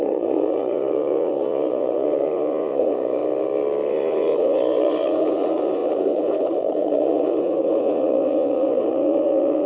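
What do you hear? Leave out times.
80cc dirt bike engine revving, its pitch climbing and dropping back again and again as the bike pulls away and runs through the gears on a dirt track, heard from on board.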